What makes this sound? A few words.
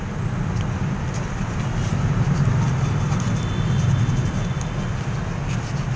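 hum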